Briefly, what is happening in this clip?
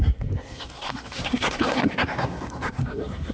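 Schapendoes dog panting close by.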